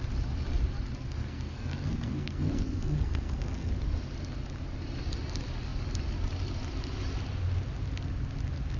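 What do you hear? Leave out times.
Wind rumbling on the microphone over the engine of an off-road hill-climb buggy working up a steep dirt slope.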